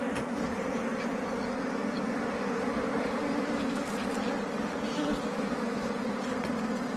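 A colony of honeybees buzzing steadily around their exposed comb as it is disturbed by a knife, a dense continuous drone with a couple of faint clicks.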